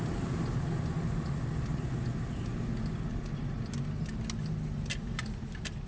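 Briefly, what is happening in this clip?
Volkswagen 2-liter four-cylinder engine and road noise heard inside the cabin while driving.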